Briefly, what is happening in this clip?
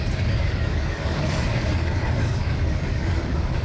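Double-stack intermodal well cars rolling past at trackside: a steady low rumble of steel wheels on rail with some clicking over the rail joints, easing briefly a few times.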